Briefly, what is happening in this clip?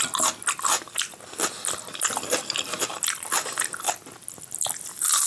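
Close-miked eating by mouth: chewing of rice and dal mixed with sharp crisp crunches of a fried fryum snack.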